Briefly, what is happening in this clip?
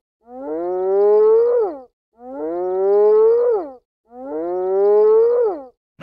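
Animal calls in three parts.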